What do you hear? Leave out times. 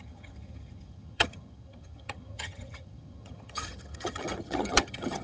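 Plastic clicking and clattering as the side-loader arm of a toy garbage truck is worked by hand, gripping and tipping small plastic toy bins.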